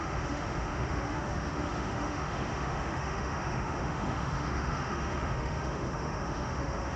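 Steady outdoor background noise: a low rumble under an even hiss, with no distinct events. Near the end a thin, high tone rises and then holds.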